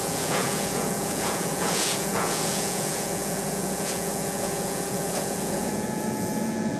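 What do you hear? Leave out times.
Factory plastics machinery running steadily with a rushing hiss and several hum tones, as a hopper loader draws white plastic pellets through its hoses.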